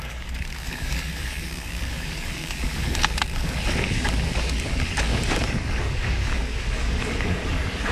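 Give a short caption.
Steady wind rumble on the microphone of a camera moving along a forest trail. Over it come irregular crackles and snaps as dry leaves and twigs on the path are run over.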